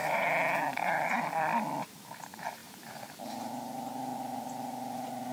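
Wire-haired fox terriers growling in play-fighting: a loud, continuous growl for about two and a half seconds, a short break, then a steady growl again from about three seconds in.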